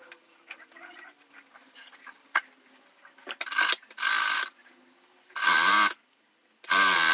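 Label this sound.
sewing machine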